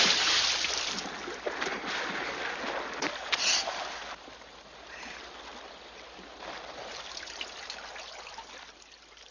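Water splashing and running, loudest at the start with another splash about three and a half seconds in, then fading away.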